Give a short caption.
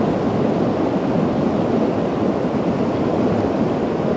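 Steady rush of river water flowing fast over a shallow stretch, an even, unbroken noise.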